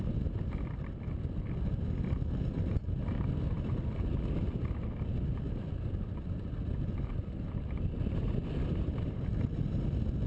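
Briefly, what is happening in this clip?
Loud, steady rumble of airflow buffeting the microphone of a camera mounted on a hang glider in flight.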